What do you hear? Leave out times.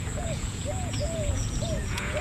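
Birds calling.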